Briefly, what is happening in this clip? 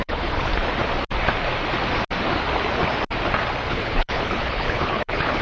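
River water running over shallow rocky rapids: a steady rushing hiss.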